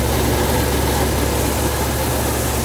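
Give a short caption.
Combine harvester running at a steady, unchanging pace, its engine and machinery droning while the unloading auger pours sunflower seed onto a heap.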